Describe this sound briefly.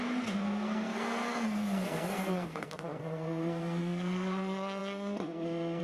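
Rally2 cars at full attack on a tarmac stage, several passing one after another. Their turbocharged four-cylinder engines rev hard, the pitch climbing through each gear and dropping sharply at every shift and lift-off.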